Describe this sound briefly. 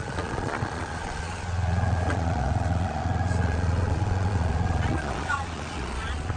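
Motorcycle-drawn tuk-tuk heard from its passenger carriage while riding along a road: the motorbike's engine hums steadily, with road and wind noise and faint voices.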